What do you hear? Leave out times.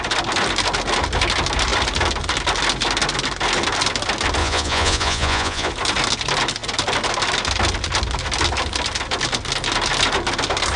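Hail and heavy rain pelting a vehicle's roof and windshield, heard from inside the cab as a dense, loud clatter of many small strikes.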